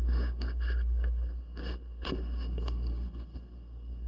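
Plastic shrink wrap on a trading-card hobby box crinkling and scraping as it is cut and pulled away, with a sharp click about two seconds in. A low steady hum sits underneath.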